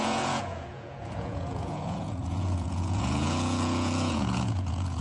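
Monster truck engine revving in two surges: a short one at the very start, and a longer one about three seconds in that climbs in pitch and falls away again.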